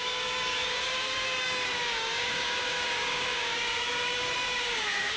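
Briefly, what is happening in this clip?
FPV quadcopter's brushless motors and propellers whining steadily in flight.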